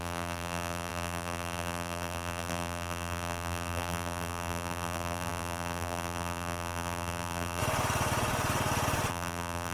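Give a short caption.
A vehicle engine running steadily at an even pitch.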